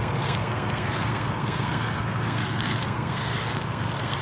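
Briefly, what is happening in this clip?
1976 New Holland 1530 combine harvester running steadily: a constant low engine drone with an even hiss above it.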